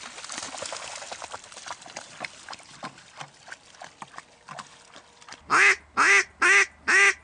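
Water sloshing and splashing as a person wades and a dog swims through shallow floodwater. About six seconds in come five loud duck quacks in quick succession, each rising then falling in pitch, like a hen mallard's quacking.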